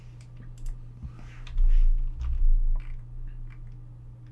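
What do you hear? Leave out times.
Computer keyboard keys and mouse buttons clicking in scattered, irregular taps, bunched in short runs, over a steady low electrical hum.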